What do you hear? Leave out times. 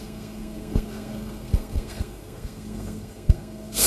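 Operating-room background.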